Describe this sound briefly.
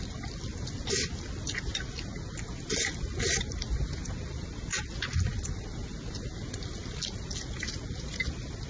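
A person slurping and chewing noodles, in short irregular bursts with quiet stretches between, and a few sharp clicks.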